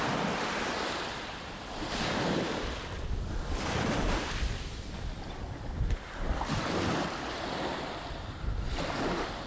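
Small waves washing in over a sandy beach, swelling and fading every couple of seconds, with wind buffeting the microphone as a steady low rumble.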